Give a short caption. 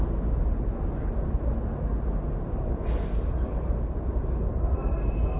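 NYC subway station: a steady low rumble of subway trains.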